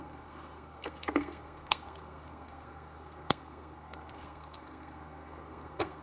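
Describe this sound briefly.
Small plastic toys handled: scattered short clicks and taps of plastic pieces.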